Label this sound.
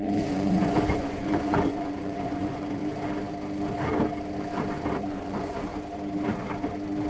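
washing machine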